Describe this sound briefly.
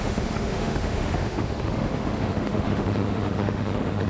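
3DR Solo quadcopter's motors and propellers running steadily in flight, picked up by the drone's own onboard camera: a constant hum under a loud rush of wind and propeller wash.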